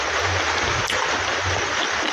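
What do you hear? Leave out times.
Close-miked eating of a masala chicken wing: scattered wet mouth clicks and smacks of chewing over a steady hiss.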